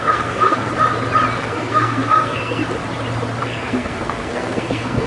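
A run of about eight turkey yelps, roughly three a second, ending about two seconds in, over faint songbird chirps.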